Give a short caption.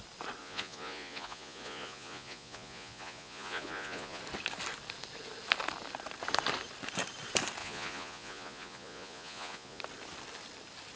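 Footsteps pushing through dense undergrowth, with leaves rustling and twigs snapping in scattered small cracks.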